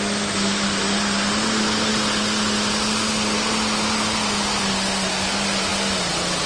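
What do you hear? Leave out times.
Pro stock pulling tractor's turbocharged diesel engine under full load on a pull.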